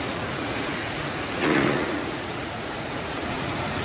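A steady rushing hiss, with one sudden sharp sound about one and a half seconds in that fades within half a second.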